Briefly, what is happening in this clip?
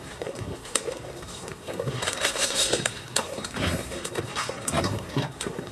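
Chickens and goats feeding at close range: a stream of short clicks and taps, with soft low chicken clucks among them.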